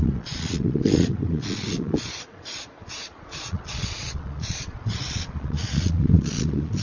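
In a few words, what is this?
spray can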